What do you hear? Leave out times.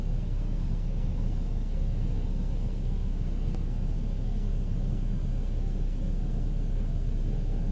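Steady low rumble of an AC bus on the move, heard from inside the passenger cabin.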